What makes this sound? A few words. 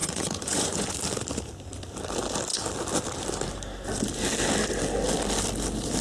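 plastic bag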